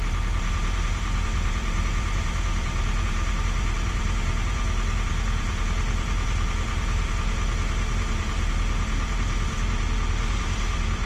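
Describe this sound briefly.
Engines running steadily at idle: the Schwing trailer concrete pump and the ready-mix truck parked against it, an even hum with no change.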